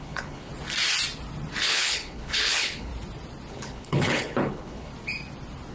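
Three brisk swishes of a pet slicker brush combing through the stiff, starched cotton macrame cord fringe, then a couple of knocks on the table a little after four seconds in.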